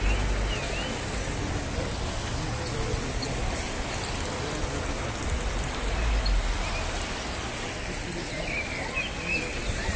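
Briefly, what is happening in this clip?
Outdoor street ambience.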